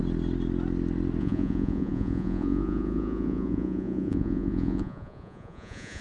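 Superbike engine running loud and steady under way, cutting off abruptly about five seconds in, leaving quieter background noise.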